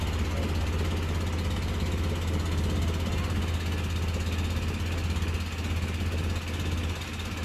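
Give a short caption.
A river boat's engine running steadily while under way, a constant low hum that does not change in pitch or level.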